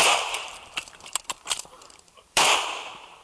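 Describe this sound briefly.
1911-style single-stack pistol firing a course of fire.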